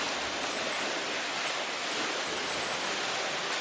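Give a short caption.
Swimmers' front crawl arm strokes and kicks splashing through pool water, a steady continuous wash of noise.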